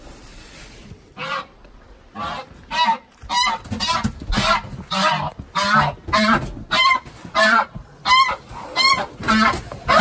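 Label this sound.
goose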